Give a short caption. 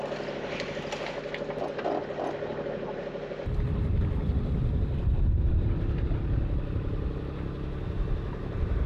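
A sailboat's inboard engine running steadily as the boat motors out of an anchorage.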